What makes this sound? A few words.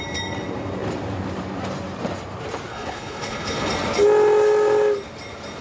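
train horn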